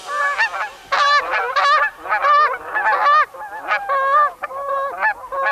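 A flock of Canada geese honking, a fast run of short nasal honks at about two or three a second, some calls overlapping.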